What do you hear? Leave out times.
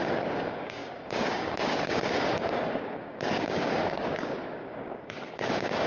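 Aerial firework shells bursting with sharp bangs, each trailing off in an echoing rumble.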